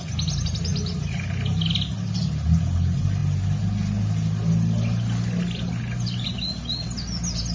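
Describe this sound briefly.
Young domestic canary chattering in its soft, scratchy ngeriwik twitter: short clusters of quick chirps and trills, coming in bursts with gaps between. A steady low hum runs underneath for most of the time.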